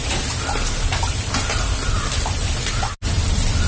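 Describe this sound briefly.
Steady background hiss with faint crackle and a low rumble, no voice.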